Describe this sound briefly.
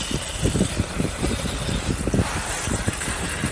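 Fagradalsfjall volcano erupting: irregular low rumbling and popping from the lava fountain and lava flow over a steady hiss.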